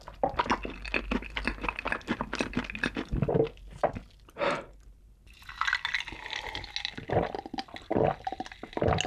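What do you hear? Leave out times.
Close-miked chewing of a mouthful of crunchy fried food, with many small crunches.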